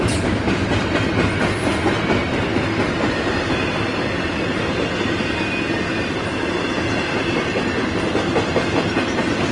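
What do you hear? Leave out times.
Double-stack intermodal container train of well cars rolling past: a steady rumble of steel wheels on rail, with a continuous run of clicks as the wheels cross rail joints.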